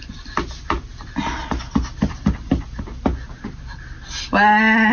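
Plastic knife cutting into a tiramisu cake, a series of light clicks and scrapes over about three seconds. Near the end, a long drawn-out spoken 'wow'.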